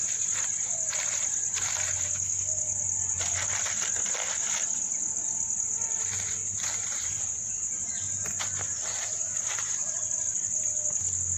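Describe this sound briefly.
Steady, high-pitched drone of insects, with a few short rustles and knocks.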